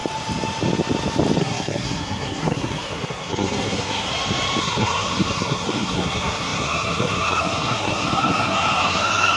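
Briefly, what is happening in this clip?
Airbus A330-300's Rolls-Royce Trent 700 turbofans spooling up for takeoff: a whine rising steadily in pitch, under a gusty rumble of wind on the microphone.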